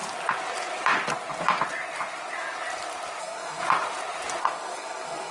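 Metal fork stirring eggs into grits in a stainless steel saucepan, clinking sharply against the pan five times with a pause in the middle, over a faint steady sizzle from the pan on the burner.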